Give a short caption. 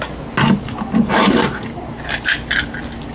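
Handful of dice being picked up and clacking together in the hands.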